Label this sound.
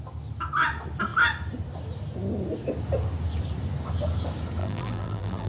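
guinea fowl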